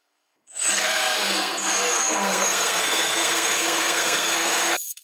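3D-printed RC jetboat's C3530 1100 kV sensorless brushless motor driving its jet pump at full throttle while the boat is held in place in a bathtub: a loud, steady high motor whine over churning water. It starts about half a second in and cuts off sharply near the end.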